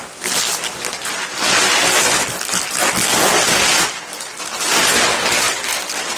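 Plastic wrapping rustling and crinkling in several long surges as a rolled, vacuum-packed memory foam mattress topper is unrolled.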